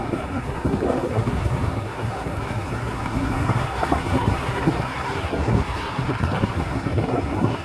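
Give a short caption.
Motorcycle engine running steadily while riding along a road, with road and wind noise.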